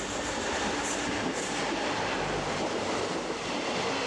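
Passenger electric multiple unit approaching along the platform track and passing close by at speed, growing louder, its wheels clattering over the rails.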